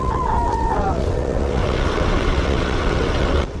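A woman's high, wavering cry for about the first second, then a steady low rumble and hiss.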